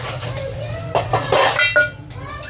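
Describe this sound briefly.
Steel utensils clinking and clattering as they are scrubbed and washed by hand.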